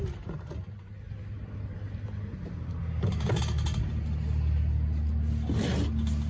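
An engine running steadily with a low hum, growing louder about halfway through. Two sharp knocks come a little past halfway as a stoneware jug is handled on the table, and there is a brief rustle near the end.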